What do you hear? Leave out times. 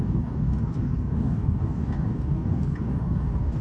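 Airbus A330's Rolls-Royce Trent 700 turbofans at takeoff thrust, heard inside the cabin over the wing.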